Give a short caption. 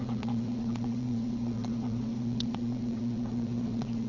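Mother dog panting steadily and without pause after whelping, close to the microphone.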